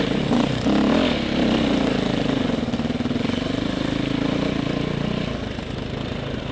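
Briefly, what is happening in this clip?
Off-road dirt bike engine under load on a rough trail climb, the revs rising and falling with the throttle.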